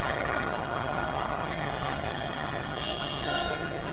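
Busy railway platform: people's voices over a steady low rumble, with a short high-pitched call or tone about three and a half seconds in.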